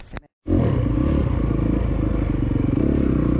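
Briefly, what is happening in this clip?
Dirt bike engine running on a trail ride, its pitch rising and falling as the throttle opens and closes.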